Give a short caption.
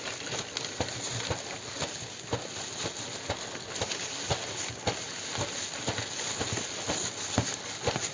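Classroom objects knocked, tapped and rattled by hand to imitate nature sounds.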